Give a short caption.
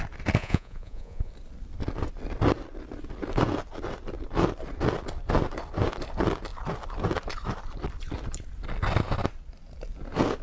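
Close-miked biting and chewing of a frozen layered ice bar dusted with matcha powder: a dense, continuous run of crisp crunches as the ice breaks between the teeth.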